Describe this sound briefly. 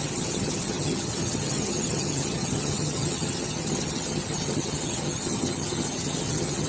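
Steady factory-floor machine and ventilation noise: an unbroken hiss with a constant high-pitched whine and a low hum underneath.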